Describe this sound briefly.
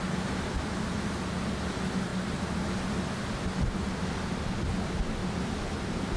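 Steady drone of a cruise boat's engine, with a constant low hum, wind buffeting the microphone and water rushing past the hull.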